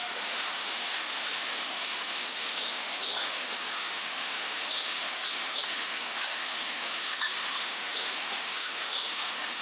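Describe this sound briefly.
Noodles sizzling in a hot wok while a metal ladle stirs and tosses them.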